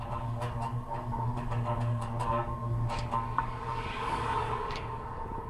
Batman Bridge, Tasmania alien powertools
Tamar River TAS, Australia